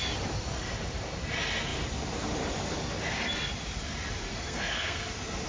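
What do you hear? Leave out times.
Steam locomotive hissing steam, with regular puffs of exhaust.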